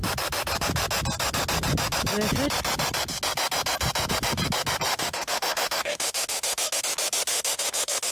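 Spirit box sweeping through radio frequencies: a steady hiss of static chopped by rapid, even clicks, with a few brief snatches of sound. A low rumble underneath drops away about six seconds in.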